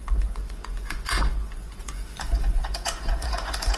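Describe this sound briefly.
Singer 401A sewing machine's internal gears and linkages turned by hand at the handwheel, giving a run of small metallic clicks and clacks.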